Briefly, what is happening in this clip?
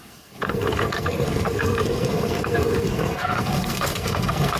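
A few sharp knocks.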